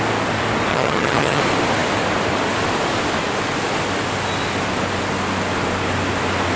Unnamed Road, Scarborough, ON, Canada - Waves of Lake Ontario 4
Waves rolling onto beach.